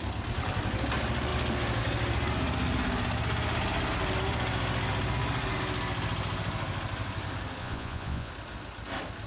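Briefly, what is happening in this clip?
Small wheel loader's engine running, its pitch rising and falling as it is revved while the machine drives and works its bucket.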